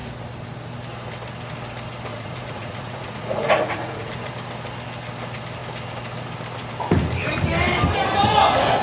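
Bowling shot at a tournament final. A steady low hum comes first. From about six and a half seconds in there is the clatter of the ball hitting the pins and the crowd cheering and shouting, rising to its loudest near the end.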